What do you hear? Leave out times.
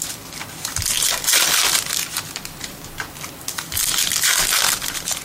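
Foil wrappers of baseball card packs being torn open and crinkled.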